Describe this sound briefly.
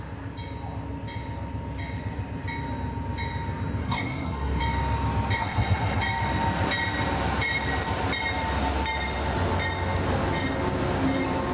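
A VIA Rail passenger train arrives along the platform, growing louder as it approaches. Wheels click steadily over the rail joints, a low rumble runs under them, and a thin high squeal comes from the running gear as the stainless-steel coaches roll past.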